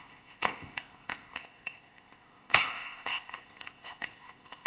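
Sharp plastic clicks and knocks from a bush cutter's nylon-line trimmer head being handled and fitted together: the spool, with its spring, is pushed and turned in the plastic housing. One loud snap comes nearly three seconds in, with several lighter ticks around it.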